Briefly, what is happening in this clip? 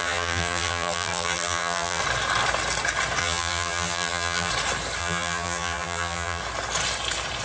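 Penne in cream sauce sizzling in a frying pan while being stirred with a plastic spoon, with occasional light knocks of the spoon against the pan. The sizzle slowly dies down, the burner having just been switched off.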